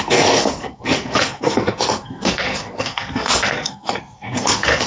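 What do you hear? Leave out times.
Antares UFO swivel office chair being rocked and shifted in by a seated person: irregular soft clicks, knocks and rustles from the chair and clothing, with no squeak from the backrest now that it is packed with padding material.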